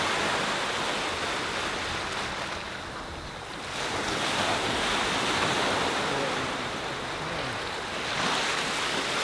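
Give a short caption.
Gentle ocean surf washing up on a sandy beach, rising and falling in slow swells as each wave breaks and runs out.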